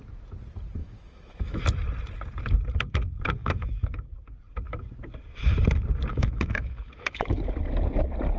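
Water splashing and thrashing beside a plastic kayak, with a string of sharp knocks and clatter against the hull and gear over a heavy low rumble on the microphone. The loudest surge of splashing comes a little past the middle, and the sound stays dense and noisy toward the end.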